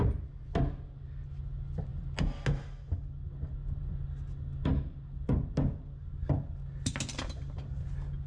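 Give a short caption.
Steel engine alignment tool knocking and clacking against the stern drive's gimbal bearing and engine coupler as it is pushed and worked back and forth, in runs of rapid knocks over a steady low hum. The tool won't slide into the coupler because the engine is out of alignment, with its front sitting low.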